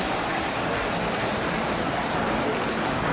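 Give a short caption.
Model trains running on track: a steady rumble of wheels on rails as the live-steam Cardean-class locomotive and other trains pass, with murmuring voices in a large hall behind it.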